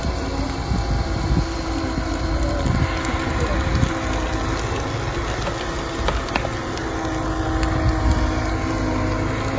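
Diesel engine of a Liebherr road-rail wheeled excavator running steadily while its grab works over a bonfire. Scattered sharp crackles come from the burning brush.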